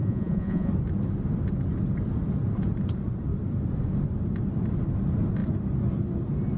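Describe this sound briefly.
Steady cabin noise inside an Airbus A340-300 on approach with flaps down: the deep, even rumble of its CFM56 engines and the airflow, with a few faint clicks.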